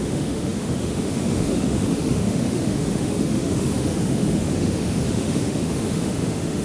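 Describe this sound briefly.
Ocean surf breaking on a beach.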